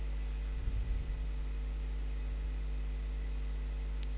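Steady electrical mains hum with even background hiss on a desktop voice-over microphone.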